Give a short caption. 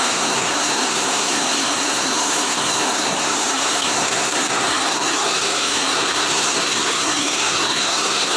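Shark corded vacuum running steadily while its small wand tool vacuums dust off the top of a refrigerator, with a few light knocks of the tool against the surface.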